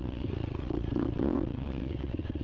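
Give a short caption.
GasGas EC350F's 350 cc single-cylinder four-stroke engine running under load as the dirt bike is ridden, its pitch rising and falling with the throttle throughout.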